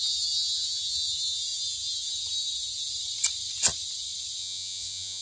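Steady high drone of rainforest insects, with two sharp clicks about half a second apart a little past the middle.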